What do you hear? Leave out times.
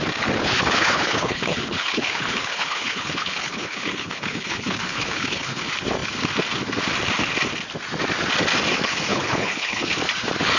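Skis sliding and scraping over a worn snow piste during a downhill run, with wind rushing over the microphone.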